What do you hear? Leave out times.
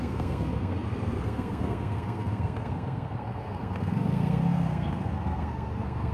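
Road traffic: a steady rush of passing cars.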